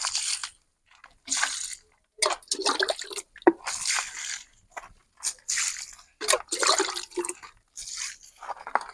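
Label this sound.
liquid pouring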